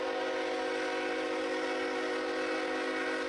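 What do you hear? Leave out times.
BNSF freight locomotive's air horn sounding the long, long, short, long grade-crossing signal as the train approaches, each blast a chord of several notes.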